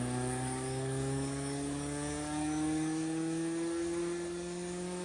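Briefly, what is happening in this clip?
Rotrex-supercharged 1995 Mazda Miata's 1.8-litre four-cylinder revving under load on a dyno.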